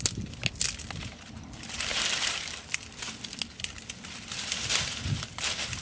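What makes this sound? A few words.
rustling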